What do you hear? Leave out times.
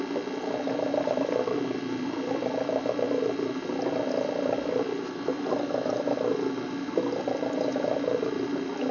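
Aquarium equipment running.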